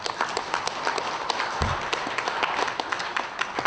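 Audience clapping, starting suddenly and dying away at the end, with a single dull low thump about two seconds in.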